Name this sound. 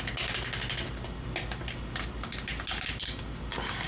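eating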